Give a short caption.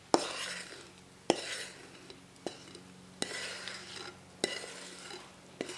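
A utensil clinking and scraping against a mixing bowl as wet strawberry-rhubarb pie filling is scooped out into the crust.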